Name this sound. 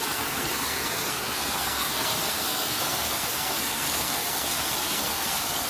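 stream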